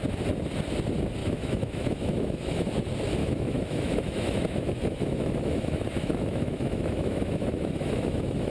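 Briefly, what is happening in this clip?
Suzuki GS500 parallel-twin motorcycle being ridden at road speed: a steady, loud, low rumble of engine and wind buffeting the onboard camera's microphone.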